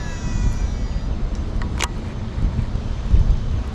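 Shimano Metanium DC baitcasting reel whining as the spool spins out on a cast: a thin whine that slides down in pitch and fades after about a second. Wind rumbles on the microphone throughout, with one sharp click about two seconds in.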